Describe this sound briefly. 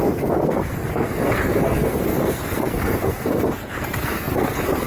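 Wind rushing over the microphone while skiing downhill, mixed with the hiss and scrape of skis sliding on packed snow, swelling in several surges.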